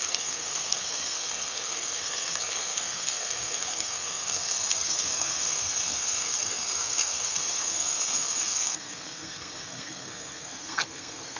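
Sliced bitter gourd frying in hot oil in a wok on high flame: a steady, high sizzle that cuts off suddenly about nine seconds in, followed by a faint background with a couple of light clicks.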